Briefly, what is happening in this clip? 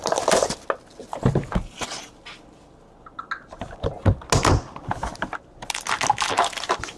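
Trading-card pack wrappers and boxes being torn open and crinkled by hand, in repeated short bursts of tearing and rustling with a few sharp knocks on the table between them.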